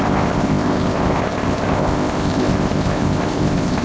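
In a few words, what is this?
helicopter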